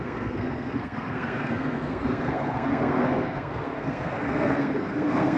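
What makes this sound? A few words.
jet engine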